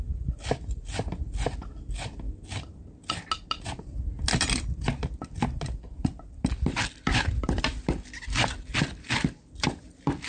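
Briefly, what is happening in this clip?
A knife chopping a bunch of fresh green herbs.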